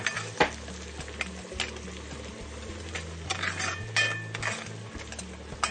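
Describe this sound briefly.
A metal spoon stirring minced garlic through sizzling melted butter in a skillet, with frequent clinks and scrapes of the spoon against the pan.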